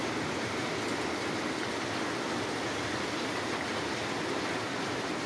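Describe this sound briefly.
Hail and rain falling hard, hailstones beating on roofs and concrete in a dense, steady patter that keeps an even level throughout.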